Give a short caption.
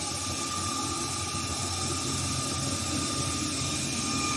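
HS1300 plastic film slitter rewinder running, slitting plastic film and winding it onto rolls: a steady rushing machine noise with a faint high whine.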